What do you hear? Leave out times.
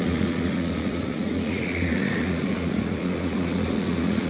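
Several quarter midget race cars' small single-cylinder engines running at speed as the cars lap the track together during a warm-up, a steady continuous drone.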